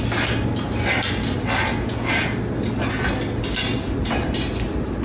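Moluccan cockatoo's claws and beak making faint, irregular clicks and taps as it walks across a hardwood floor and clambers up onto a metal chair.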